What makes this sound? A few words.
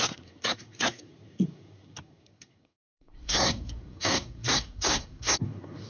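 plastic scraping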